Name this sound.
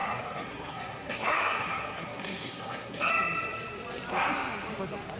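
dog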